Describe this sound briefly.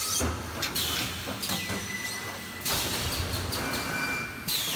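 Vertical EPS 3D panel wire mesh welding machine running through its cycle.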